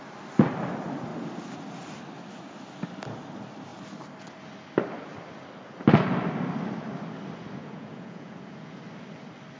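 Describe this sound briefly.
Aerial firework shells bursting.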